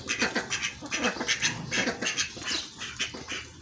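Hens and a duck calling over and over as they peck at watermelon rinds: short calls that fall in pitch, several a second, growing fainter toward the end.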